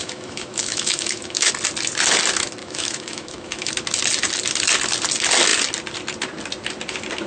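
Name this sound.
shrink wrap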